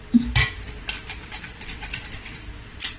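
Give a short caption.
A metal spoon knocking and scraping against a stainless-steel mesh sieve as matcha powder is pushed through it.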